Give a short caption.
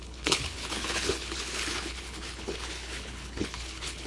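Plastic bubble wrap crinkling as hands pull and peel it apart from around a boxed figure, with many sharp little clicks.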